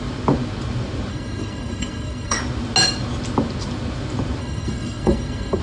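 Metal fork and spoon clinking and scraping against ceramic bowls while eating: about six separate clinks, the sharpest and loudest about two and a half seconds in.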